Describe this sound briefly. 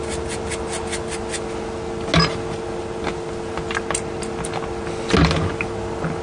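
Small tools and parts being handled at a workbench: faint scratchy ticks and light clicks.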